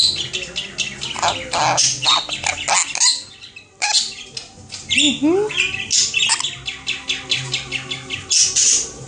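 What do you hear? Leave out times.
Sun conure chattering: a rapid run of short chirps and squawks.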